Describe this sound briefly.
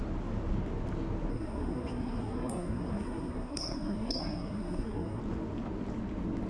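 Airport terminal ambience heard while walking: a steady low hum with a murmur of distant voices.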